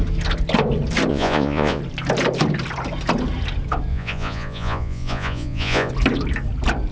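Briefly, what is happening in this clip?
Small waves slapping and lapping irregularly against the hull of an aluminium canoe, a quick run of splashy knocks, over a steady low hum.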